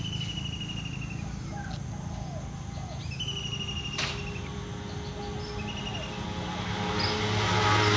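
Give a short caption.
Outdoor ambience.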